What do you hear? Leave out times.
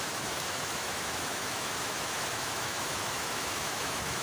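Heavy rain falling in a steady hiss.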